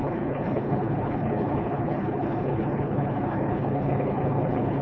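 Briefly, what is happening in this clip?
Steady hum of a running desktop computer, its fans and electrical hum giving several steady low tones.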